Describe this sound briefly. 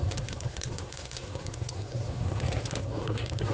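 Wood fire crackling, with many sharp irregular pops and snaps over a low steady rumble.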